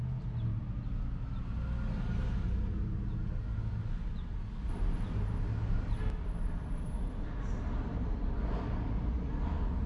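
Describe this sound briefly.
Road traffic noise: a steady low rumble of motor vehicles.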